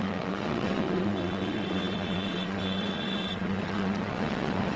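Kubota DC-70G combine harvester's diesel engine running steadily under load as the machine works through soft, muddy paddy, a deep even drone. A faint high steady tone sounds twice, about a second each, near the middle.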